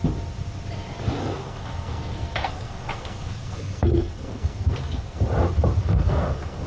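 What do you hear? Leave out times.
Several dull knocks and thumps at irregular times over a steady low hum.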